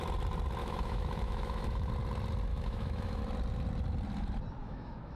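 Twin-turbo Chevrolet Silverado pickup, hood removed, driving at highway speed with its engine running loud and steady. About four and a half seconds in, the sound gets a little quieter and duller.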